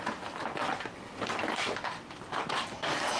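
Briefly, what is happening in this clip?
A silicone spatula stirs rehydrating freeze-dried chicken fajita filling inside a foil-lined Mountain House pouch.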